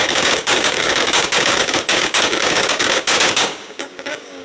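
Toyota Supra's 2JZ straight-six held on a 2-step launch limiter: a rapid, rattling string of exhaust pops and bangs for a little over three seconds. It cuts off as the revs fall away.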